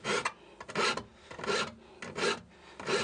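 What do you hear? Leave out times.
A fine hand file stroking across the steel teeth of a Japanese ryoba pull saw held in a wooden saw vise, sharpening the teeth one by one.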